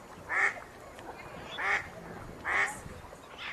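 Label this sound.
duck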